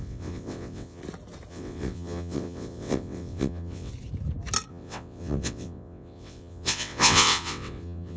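Small metal clicks, clinks and scrapes from a screwdriver prying at a car's fuel pump access cover, with a longer scraping rustle about six and a half seconds in.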